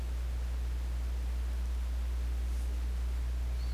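Steady low hum with a faint even hiss, unchanging throughout, with no distinct knocks or events.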